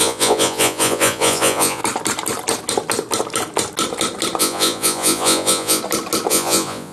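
A metal fork beating eggs on a ceramic plate, clicking against the plate about six times a second, fast and even. The eggs are being whipped until they double in volume. The beating stops about six and a half seconds in.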